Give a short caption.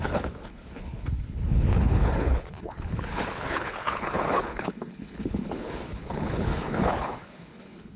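Skis swishing and scraping through snow in irregular surges from turn to turn, with wind buffeting the microphone in low rumbling gusts.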